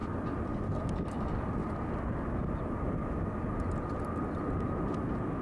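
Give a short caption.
Diesel freight train approaching behind a Canadian Pacific lead locomotive: a low engine and rail rumble that grows steadily louder.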